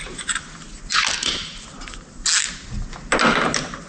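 Scattered clicks and short scrapes of hand work at a small engine's spark plug: the plug wire boot is pulled off and a ratchet socket on an extension is fitted onto the plug.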